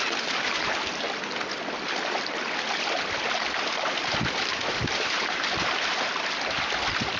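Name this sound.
dog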